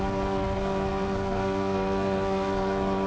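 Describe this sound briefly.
Outboard boat motor running at a steady high speed.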